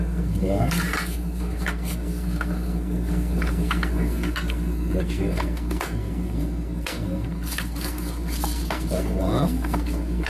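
Scattered plastic clicks and light knocks as a baby rocker's plastic frame and fabric seat cover are handled and fitted together, over a steady low hum.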